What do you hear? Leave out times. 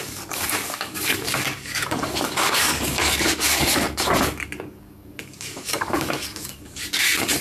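Paper rustling and crinkling, with irregular soft clicks and page flips, as the thick pages and tucked-in vintage paper inserts of a handmade junk journal are handled and turned.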